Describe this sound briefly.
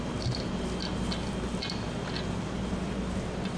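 Coarse-ground beef being emptied from a plastic bag into a stainless steel bowl, the bag crinkling with many quick crackles.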